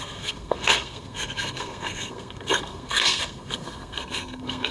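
Hand handling of a motorcycle front fork's top cap and cartridge parts: two sharp clicks about two seconds apart, with light scraping and rubbing between them.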